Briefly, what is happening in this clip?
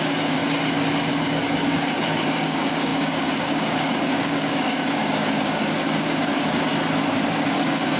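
Wood-Mizer LT70 bandsaw sawmill running steadily, its engine and band blade going evenly as the saw head travels along the track and back.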